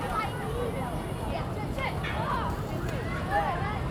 大安森林公園, 大安區, Taipei City - Skates field
Skates field, Many children are learning skates
Zoom H2n MS+XY
Taipei City, Taiwan, 25 July